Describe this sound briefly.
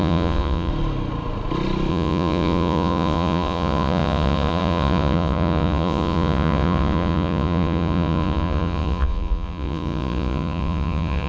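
Sport quad (ATV) engine running under way on a dirt trail, revs rising and falling with the throttle.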